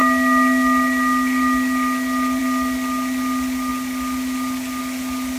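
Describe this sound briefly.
A meditation bell rings out from a strike just before, its clear tone fading slowly.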